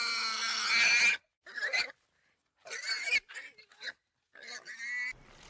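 An animal crying out repeatedly in pitched, drawn-out calls: one long cry of about a second and a half, then several shorter ones.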